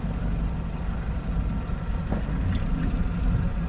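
Steady low rumble aboard a small fishing boat at sea, with a constant low hum and a few faint light ticks.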